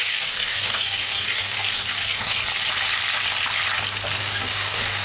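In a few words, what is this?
frying onions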